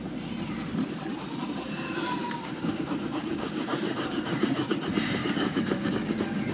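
Colouring on paper by hand: quick back-and-forth strokes of a pencil or felt-tip make a soft, scratchy rubbing.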